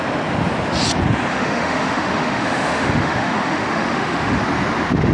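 Chaudière Falls pouring over its ice-covered ledges, the river swollen by rain: a steady rushing roar of falling water, with wind gusting on the microphone about half a second in and near the end.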